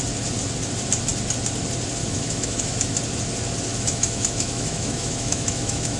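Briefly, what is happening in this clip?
HO scale model freight cars rolling over the track, their wheels giving many small irregular clicks over the rail joints, over a steady hum.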